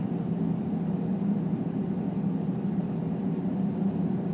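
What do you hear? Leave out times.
Loud, steady engine drone with a low hum, typical of running jet engines and ground equipment on an airport apron during boarding. It starts abruptly and holds level throughout.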